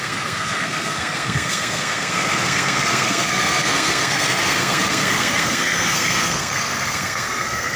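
Humvees driving slowly past, their diesel engines running with a steady low rumble that grows louder for a few seconds mid-way as one passes close, then eases off.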